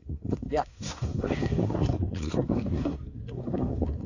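Wind buffeting the microphone: a heavy, irregular low rumble that comes up about a second in and drowns out the rest of the audio.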